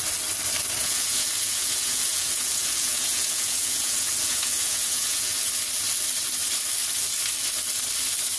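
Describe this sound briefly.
Chicken pieces sizzling steadily in hot oil in a nonstick frying pan, turned with metal tongs.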